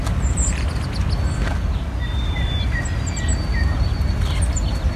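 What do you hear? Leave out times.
Scattered short, high chirps of small songbirds over a steady low rumble of background noise.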